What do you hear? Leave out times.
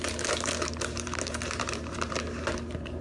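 The wrapper of a 2017 Donruss Optic football fat pack being torn open and crinkled by hand.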